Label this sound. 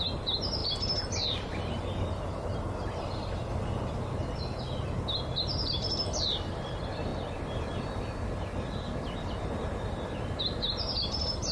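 bird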